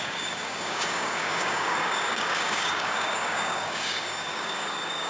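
Freight cars rolling past at close range: a steady rush and rumble of steel wheels on rail, with a few sharp clicks and clanks a little past halfway and a thin, steady high-pitched whine above it.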